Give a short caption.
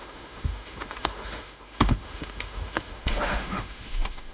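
Paper ballot slips being handled and shuffled on a table, with a few light knocks and short rustles.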